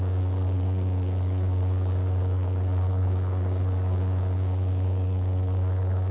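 Jet-engine go-kart's pulse jets running with a steady low drone over a light hiss, holding an even level throughout.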